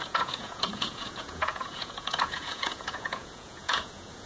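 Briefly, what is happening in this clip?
Plastic toy fire engine being handled: irregular clicks and ratchet-like clatter from its plastic ladder mechanism as the ladder is moved and raised.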